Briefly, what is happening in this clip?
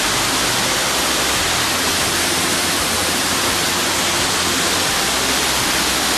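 Waterfall pouring into a boulder-strewn river, with the river running fast over the rocks: a steady, unbroken rush of water.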